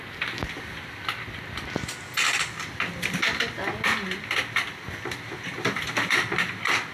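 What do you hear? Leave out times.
Irregular clicks, knocks and rattles from a makeup trolley case being handled: its key in the lock, metal latches and hinged trays clicking and clattering, in bunches of quick taps with short pauses between.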